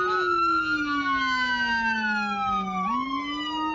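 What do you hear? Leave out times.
Several police car sirens wailing at once, each rising and falling out of step with the others.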